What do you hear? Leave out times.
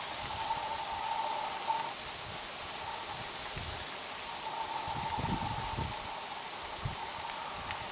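Summer insects chirring in a steady, unbroken high-pitched drone.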